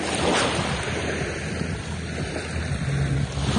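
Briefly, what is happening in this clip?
Sea waves washing on the shore, surging a few times, with wind buffeting the microphone and a low steady hum underneath.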